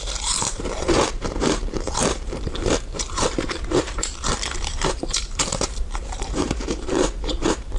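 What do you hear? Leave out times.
Close-miked biting and chewing of crisp dried fruit and vegetable snacks: many sharp, irregular crunches in quick succession.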